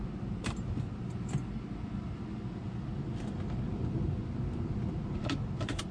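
A few short clicks in a BMW 335i's cabin over a steady low hum as the start button is pressed and the engine does not crank, which the owner suspects is a dead battery.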